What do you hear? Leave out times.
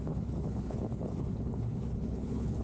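Wind buffeting the microphone aboard a boat under way, a steady loud rumble with some hull and water noise mixed in.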